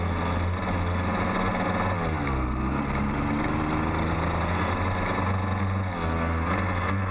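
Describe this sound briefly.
Honda CR250R dirt bike's two-stroke single-cylinder engine under way, heard from on the bike.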